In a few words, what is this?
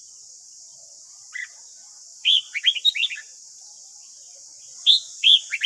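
bulbul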